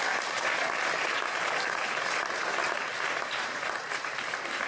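Audience applauding, many hands clapping, gradually dying away toward the end.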